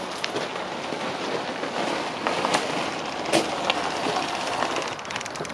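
Footsteps and motorcycle tyres crunching over frosty ground as a custom 1985 Kawasaki KX500 is pushed by hand with its engine off, with scattered sharp clicks and crunches that are loudest in the middle and fade near the end.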